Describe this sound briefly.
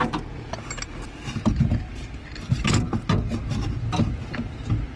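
Metal parts under a car's dashboard being handled while the accelerator pedal sensor's cover comes off.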